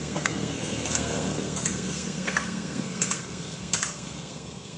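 A series of sharp clicks or taps, about one every 0.7 s, over a steady low rumble.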